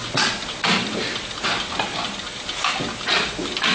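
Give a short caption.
Blitz chess play: chess pieces knocked down onto a board and the buttons of an analog chess clock pressed, giving irregular sharp clicks and knocks, often in quick pairs.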